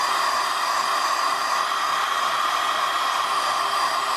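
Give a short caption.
Electric drill spinning a wire wheel brush against a rusty chrome steel wheel rim, scouring off rust. A steady motor whine with a hiss, holding one speed throughout.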